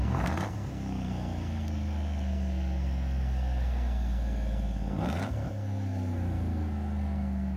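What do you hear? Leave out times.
Chevrolet Tahoe V8 running through a custom muffler-delete exhaust: a deep steady idle.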